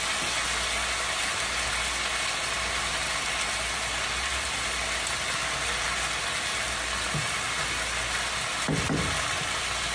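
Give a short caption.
Food frying in hot oil in a pan: a steady sizzle. A few short knocks break through it.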